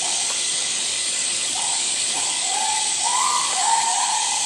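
Steady high-pitched hiss of outdoor background, with a few short calls or voices, the loudest about three to four seconds in.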